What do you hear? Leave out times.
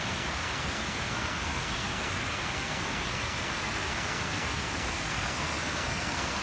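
River water spilling over a concrete weir and rushing through rocky rapids below: a steady, even rush of water.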